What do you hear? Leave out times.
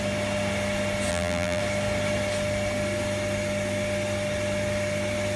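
Primus RS16 front-loading washing machine turning its drum through a wash, a steady motor hum with a constant whine.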